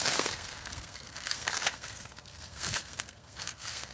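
Dry corn husks and leaves on a dried corn stalk crinkling and crackling as they are handled around the ear, an uneven run of papery rustles with a few sharper crackles.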